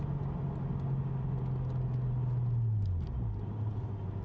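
Toyota 1JZ-GTE twin-turbo straight-six, fitted with an open pod filter, running while the car is driven, heard from inside the cabin over road rumble. Its note holds steady, then drops about three seconds in as the revs fall.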